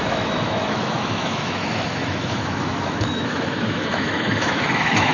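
Road traffic noise: a steady wash of passing vehicles such as motorcycles and auto-rickshaws, with one short knock about two and a half seconds in.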